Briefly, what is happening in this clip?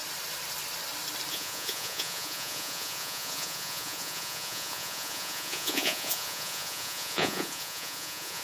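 Vegetables sizzling in hot oil in a wok as they are stirred.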